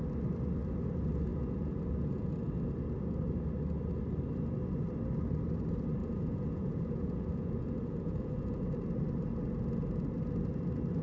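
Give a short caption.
Airbus A320's twin CFM56-5A3 turbofan engines at takeoff thrust, heard inside the cabin over the wing: a loud, steady rumble with a faint steady whine, through the takeoff roll and liftoff.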